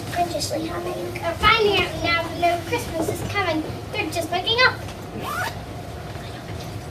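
Children's voices talking quietly in short, scattered bits, with the words not made out.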